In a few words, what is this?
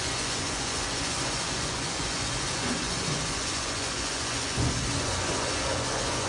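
spray can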